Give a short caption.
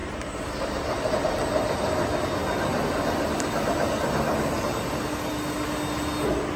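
Nicolas Correa L30/58 CNC bed milling machine running under power, its B and C axis milling head swivelling.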